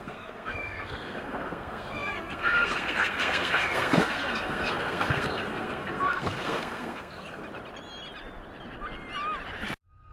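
A flock of birds calling, many short overlapping calls over a steady rushing background, which stops abruptly near the end.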